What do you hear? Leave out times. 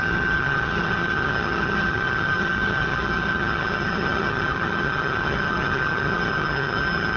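Cockpit noise of a McDonnell Douglas MD500C (Hughes 369HS) turbine helicopter flying low: a steady high turbine whine over the constant rumble and beat of the main rotor, loud and unchanging throughout.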